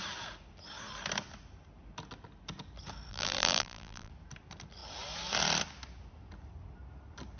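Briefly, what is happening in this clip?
Cordless drill-driver spinning bolts down into an aluminium cylinder head's camshaft cover.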